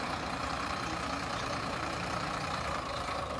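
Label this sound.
truck engine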